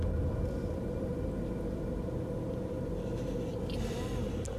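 Steady low hum and rumble inside a car's cabin while it creeps slowly forward, with one sharp click near the end.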